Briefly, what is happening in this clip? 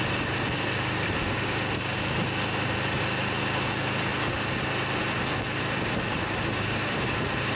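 Kawasaki EN 500's parallel-twin engine running steadily while cruising in fifth gear, under a constant rush of wind and road noise.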